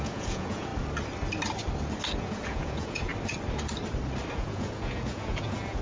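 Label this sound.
rifle handling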